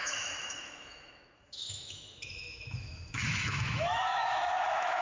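Indoor volleyball rally: the ball being hit and thudding, with players' shoes on the court, in a large echoing hall. About three seconds in, the crowd suddenly breaks into loud, sustained cheering and shouting as the point is won.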